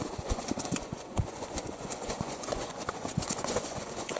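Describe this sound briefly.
Footsteps on a forest floor, crunching through leaf litter and brush in an irregular series of steps and rustles.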